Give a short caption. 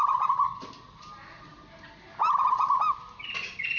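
Zebra dove (perkutut) singing.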